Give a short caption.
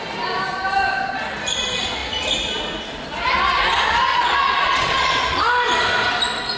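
Handball game in an echoing sports hall: players and spectators shouting, with the ball bouncing on the court floor.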